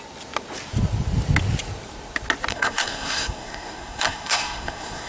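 Beretta ARX 160 .22LR rifle's controls being worked, most likely the safety lever flicked on and off: a scatter of sharp, small clicks, with the two loudest close together about four and a half seconds in, and a brief low handling rumble between one and two seconds in.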